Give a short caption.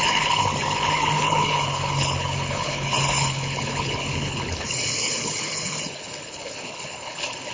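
Scuba regulator breathing underwater.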